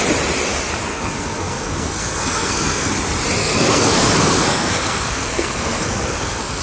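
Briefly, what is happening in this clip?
Small sea waves breaking and washing up a pebble beach.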